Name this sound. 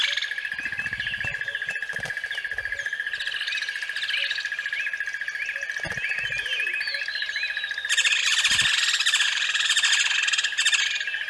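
birds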